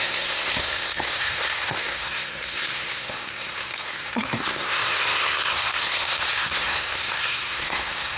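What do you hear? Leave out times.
Chopped tomatoes sizzling in hot oil in a pan over a wood fire.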